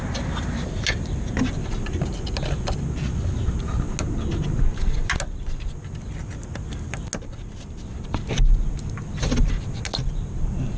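Scattered sharp plastic clicks and small rattles of fingers working an automotive wiring-harness connector, pressing on its latch to unplug it, with a couple of dull low bumps about eight and a half to nine and a half seconds in.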